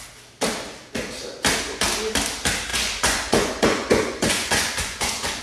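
Hands striking and knocking on the hard plastic front-end panel of a Tesla Model 3. The sharp taps and thumps come in a quick, irregular run of about twenty, up to some four a second.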